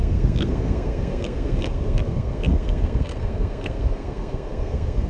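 Sea wind buffeting the microphone with a steady low rumble, and a string of short, sharp clicks, roughly two a second, running through it.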